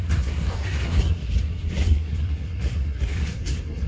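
Freight train wagons rolling past close by: a steady low rumble with repeated clacks as wheelsets pass over the rail joints.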